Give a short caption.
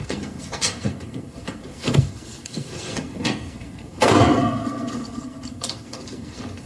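Sheet-metal gas furnace access panel being handled: scattered knocks and scrapes.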